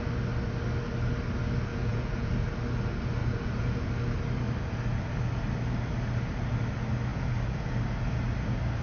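Steady low hum with an even hiss from room ventilation running, unchanging throughout.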